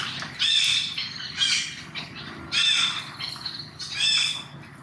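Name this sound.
animal call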